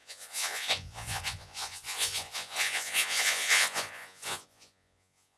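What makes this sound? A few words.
booster pack wrapper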